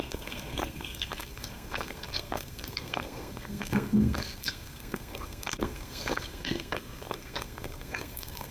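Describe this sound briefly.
A person eating from a bowl with chopsticks: chewing close to the microphone, with many irregular sharp clicks.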